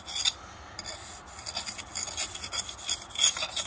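Steel jointing bar scraping along fresh mortar joints between engineering bricks, tooling the joints in a run of short rasping strokes with a brief pause about half a second in.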